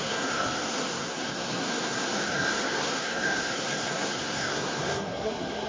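Homemade tin-can jet engine running on gas: a steady roar of burning gas and rushing air, with a thin whine that slowly rises in pitch as the turbine spins up. About five seconds in, the whine stops and the hissing top of the roar drops away.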